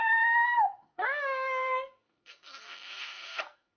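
A woman's voice sings out two long, high notes, the second lower than the first, then gives a breathy, hissing shout of about a second.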